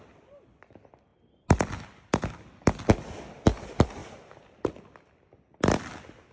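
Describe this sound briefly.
Phantom Fireworks 'Eye Candy' 20-shot cake firing.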